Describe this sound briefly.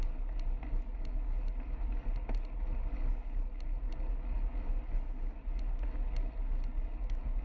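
Bicycle riding on a concrete road shoulder beside car traffic: a steady, loud rumble of wind and road noise on the handlebar camera's microphone, with scattered small clicks and rattles from the bike over the pavement.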